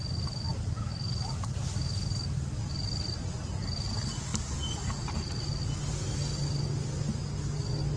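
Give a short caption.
An insect chirping.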